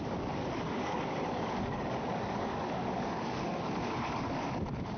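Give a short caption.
Container freight train wagons rushing past at speed, a loud steady rumble and rattle of wheels on rail.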